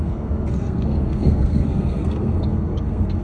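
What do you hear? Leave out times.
Car engine and road noise heard inside the cabin while driving.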